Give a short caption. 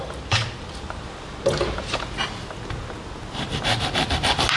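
Kitchen handling on a wooden cutting board: scattered knocks and clatter of a knife, board and cut pieces.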